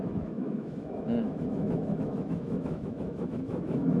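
Hands rubbing skin on skin close to the microphone: one hand scraping back and forth over the palm of the other in a self-massage, a steady rough rustle.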